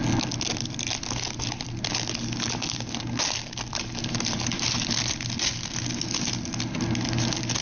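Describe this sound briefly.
Clear plastic shrink-wrap being peeled off a DVD box set and crumpled in the hands: a continuous stream of irregular crinkles and crackles.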